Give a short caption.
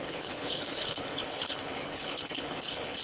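A metal spoon stirring and scooping wet slate pencils in a coconut shell.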